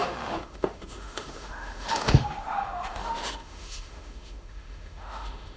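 Handling noise from a soft tool bag being rummaged, rustling and zip-like scraping, as Bosch cordless impact tools are lifted out, with a sharp click about two seconds in.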